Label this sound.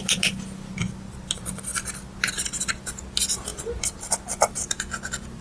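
eyeshadow scraping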